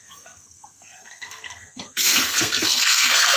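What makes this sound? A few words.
pouring water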